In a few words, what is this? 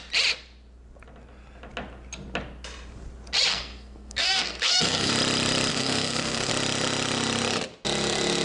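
cordless drill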